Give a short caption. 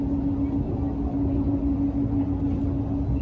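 Skylink automated people mover, a rubber-tyred Bombardier Innovia APM 200 train, running along its guideway and heard from inside the car: a steady rumble with a constant droning hum.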